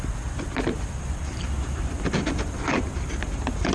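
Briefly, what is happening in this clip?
Plastic clips of a Volkswagen Tiguan's red rear bumper reflector being pressed into the bumper, making a few sharp clicks.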